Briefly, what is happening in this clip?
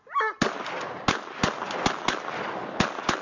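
Geese honking: scattered calls.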